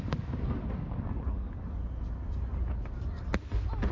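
Aerial firework shells bursting in a display: two sharp bangs in quick succession right at the start and another about three and a half seconds in, over a steady low rumble.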